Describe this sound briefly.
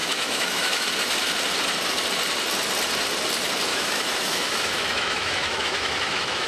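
Wooden roller coaster trains climbing the chain lift hill: a steady clattering of the lift chain and wheels on the wooden track.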